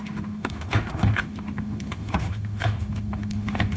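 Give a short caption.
Scattered small clicks and taps of a Phillips screwdriver tip working a tiny screw out of the plastic instrument-cluster housing and circuit board.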